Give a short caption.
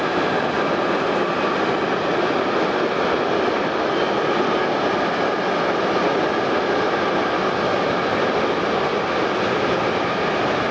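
Container freight train rolling past, a steady rumble of wagon wheels on the rails with a faint, steady high whine above it.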